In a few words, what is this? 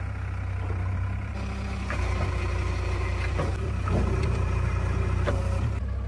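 backhoe loader engine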